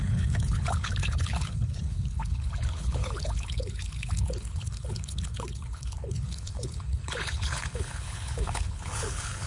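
Shallow water sloshing and trickling as a person wades and handles a woven bamboo basket and a glass fish container, over a steady low rumble. From about two and a half seconds in, a faint short falling call repeats about twice a second.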